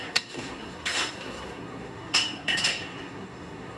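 A metal spoon clinking against a ceramic bowl and a stainless steel pot while chicken fat is scooped into the pot: a few sharp clicks, a brief swish, then several short ringing clinks in the middle of the stretch.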